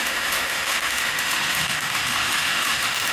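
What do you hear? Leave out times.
Model freight train's hopper cars rolling on sectional track: a fast, continuous clicking of wheels over the rail joints, with a steady high whine.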